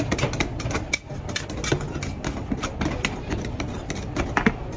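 Two metal spatulas scraping and tapping on the steel cold plate of a rolled-ice-cream pan as the ice cream base is spread and chopped: rapid, irregular clicks and scrapes, several a second.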